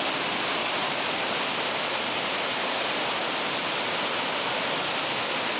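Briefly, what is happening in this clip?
Steady, unbroken rush of a waterfall about 35 m high pouring into its plunge pool, heard close to the base.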